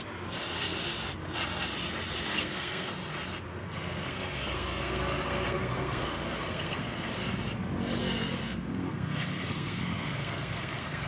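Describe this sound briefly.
Aerosol cleaner spray can with a straw nozzle hissing in long bursts, broken by many brief pauses, as it is sprayed onto the oil-soaked distributor mounting of an engine to wash away leaked oil.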